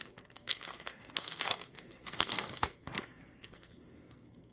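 Foil booster pack wrapper being torn open and crinkled by hand, in several short rustling bursts that die away about three seconds in.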